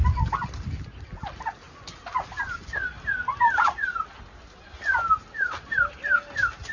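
Domestic white turkeys calling as they are herded: runs of short, high, downward-sliding calls, several a second, with a brief pause in the middle and a denser flurry near the end.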